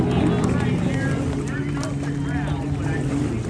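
Stand-up jet ski engine running out on the water, its droning note dropping in pitch about half a second in and holding lower as the ski slows, with people talking over it.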